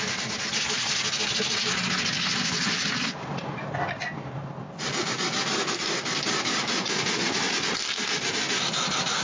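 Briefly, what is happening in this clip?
Abrasive sanding of the pocket bike's bare metal wheel rims: a dense, rough rasping in long stretches.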